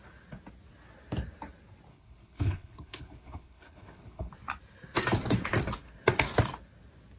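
Light, scattered clicks and taps of a photopolymer stamp, paper and the Stamparatus stamping platform being handled, then a dense run of rapid plastic clicks and rustles, the loudest part, as the clear plastic stamp-set case is handled.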